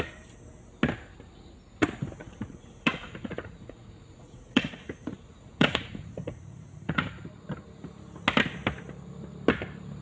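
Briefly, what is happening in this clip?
Husked coconuts tossed one after another onto a pile as they are counted, each landing with a hard knock.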